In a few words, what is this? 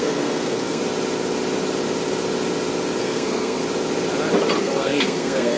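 machine hum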